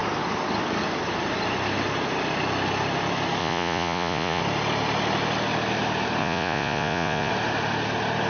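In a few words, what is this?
tractor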